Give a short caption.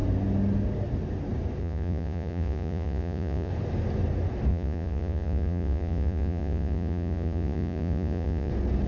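Car driving along a street: a steady low rumble of engine and tyres, the engine note shifting up and down in pitch now and then as it speeds up and slows.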